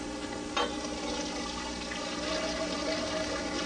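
Water poured from a steel pot through a strainer into a sink, rushing and splashing as pasta is drained, with a metal clank about a second in.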